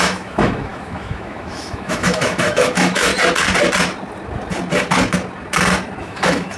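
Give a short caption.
Hand hacksaw cutting into a red leather cricket ball.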